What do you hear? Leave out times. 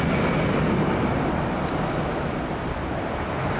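Airbus A320-214's two CFM56 turbofan engines at takeoff power.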